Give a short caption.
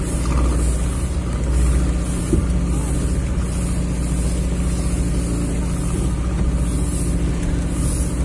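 Speedboat engine idling steadily at the jetty, a constant low running note.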